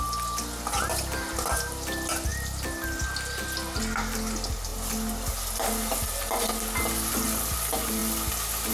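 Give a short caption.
Chopped onions and green chillies sizzling in hot oil in a metal pot, stirred with a metal spatula that scrapes and clicks against the pot many times.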